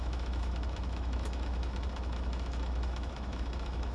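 Truck's diesel engine idling: a steady low rumble heard from inside the cab.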